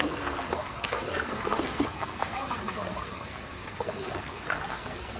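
Steady rush of water in a hot thermal pool, with faint distant voices in the background.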